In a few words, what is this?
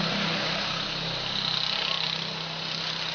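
engine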